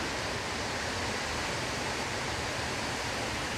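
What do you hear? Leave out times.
Steady, unbroken rushing roar of a tall mountain waterfall crashing down onto rocks.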